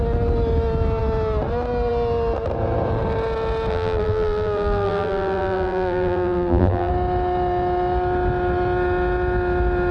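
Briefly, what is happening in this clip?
A 2013 Yamaha R6's inline-four engine, breathing through an Akrapovic short end can, running hard at high revs under way with a high, steady note.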